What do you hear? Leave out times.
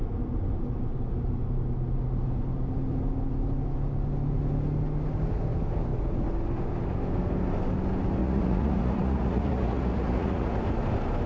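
Mazda MX-5's four-cylinder engine heard from inside the cabin at speed on track.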